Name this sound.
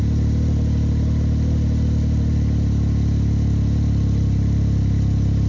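motorcycle engine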